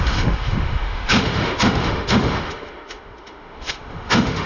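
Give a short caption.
Gunshots from a shouldered long gun.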